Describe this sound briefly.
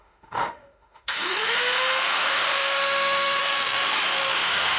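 Electric abrasive cut-off disc tool cutting galvanized steel C-profile.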